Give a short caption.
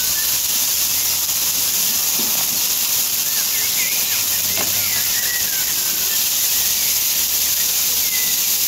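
Lamb-fat-wrapped minced-beef skewers sizzling faintly on an electric grill plate: a steady high hiss with scattered small crackles.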